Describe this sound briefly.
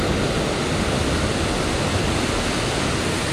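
Rough surf breaking and washing over a rocky shoreline.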